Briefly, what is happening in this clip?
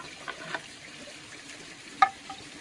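Scattered knocks and taps of hard objects.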